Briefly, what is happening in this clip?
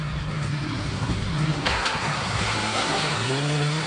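Off-road vehicle's engine pulling steadily.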